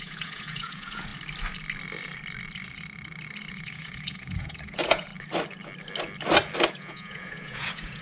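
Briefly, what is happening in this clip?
Engine oil running and dripping off the exhaust headers into a drain pan as the oil filter comes off.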